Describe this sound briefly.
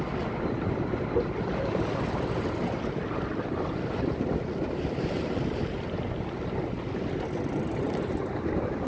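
Steady wind noise on the microphone over a boat's engine running and the sea washing along the hull.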